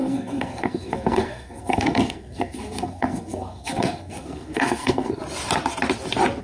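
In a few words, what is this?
tabletop game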